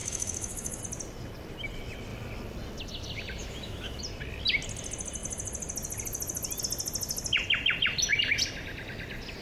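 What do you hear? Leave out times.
Songbirds singing.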